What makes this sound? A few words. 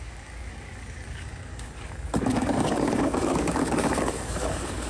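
snow shovel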